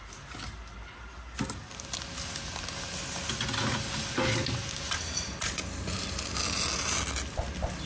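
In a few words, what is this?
pot lid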